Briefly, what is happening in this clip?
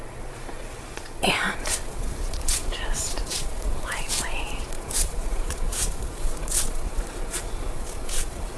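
Cotton round being dabbed and rubbed close against the microphone.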